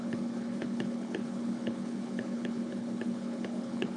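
Stylus tip tapping on a tablet's glass screen while handwriting, making faint irregular clicks about two or three a second over a steady low hum.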